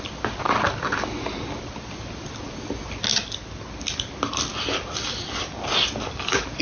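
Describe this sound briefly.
Close-up chewing and biting of crispy fried food, with irregular sharp crunches.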